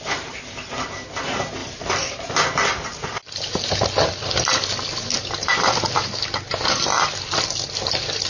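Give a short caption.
Hands swishing and rubbing grape leaves in a plastic bowl of water, with small splashes and knocks, under a thin stream running from a water cooler's spigot.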